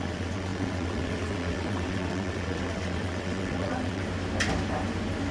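Steady low mechanical hum, with a single sharp click about four and a half seconds in.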